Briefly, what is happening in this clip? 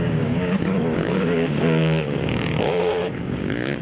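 Race ATV engine revving hard under load, its pitch climbing and dropping again and again as the throttle is worked.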